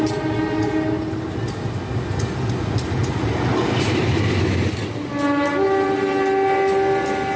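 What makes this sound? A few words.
train horn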